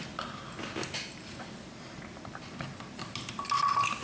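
A few faint clicks and clinks from handling small metal fly-tying tools at the vise, with a louder clatter of clicks near the end.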